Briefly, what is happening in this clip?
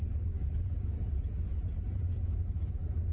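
Intercity coach driving along the road, heard from inside the cabin: a loud, steady low drone of engine and road noise.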